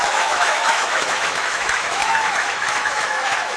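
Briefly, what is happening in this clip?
Audience applauding.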